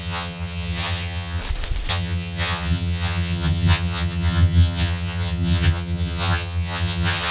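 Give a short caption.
Footsteps crunching over a thick carpet of dry fallen mango leaves.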